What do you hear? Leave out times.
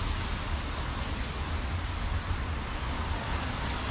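Road traffic on wet asphalt: the hiss of car tyres on the rain-soaked road, swelling and fading several times as cars pass, over a steady low rumble.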